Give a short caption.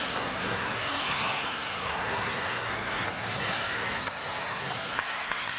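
Ice hockey game in an arena: a steady din of rink noise with a few sharp knocks from the play on the ice.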